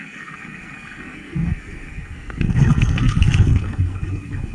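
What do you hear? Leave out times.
Scuba diver breathing through a regulator underwater.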